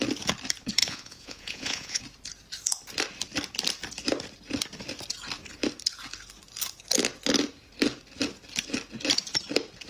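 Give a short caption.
Crunchy freezer frost and thin sheets of freezer ice being crushed and broken apart.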